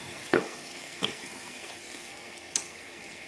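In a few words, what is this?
sizzling meat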